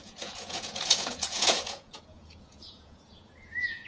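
Clear plastic packaging rustling and crinkling as a toy action figure is lifted out of its tray, in several quick bursts over the first two seconds. A bird chirps near the end.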